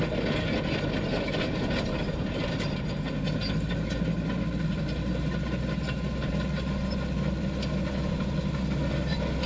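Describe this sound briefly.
Heavy equipment diesel engines running.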